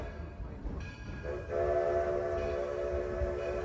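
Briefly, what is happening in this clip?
Steam locomotive whistle blowing two long blasts.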